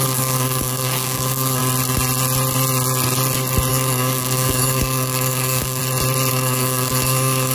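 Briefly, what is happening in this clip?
Automatic wire-fed arc welding of a hydraulic cylinder rod to its rod end: a steady electrical hum under the continuous hiss of the arc.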